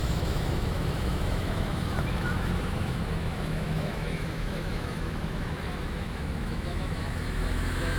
walking in the Street, Traffic sound, Marketplace
East District, Hsinchu City, Taiwan, 16 January 2017, ~09:00